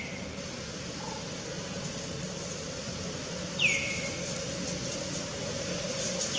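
A bird's short whistled call, falling in pitch and then levelling off, given three times a few seconds apart over a steady low background hum.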